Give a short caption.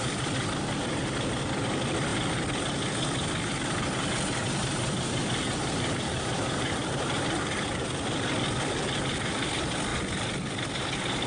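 Diesel locomotive engine running steadily under power as the train moves, mixed with wheel and rail noise and wind, heard from an open coach window.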